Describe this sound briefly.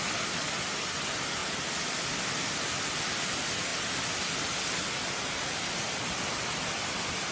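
Hailstorm: hail and heavy rain driven by strong wind, pelting grass and tree leaves as a loud, steady, dense hiss.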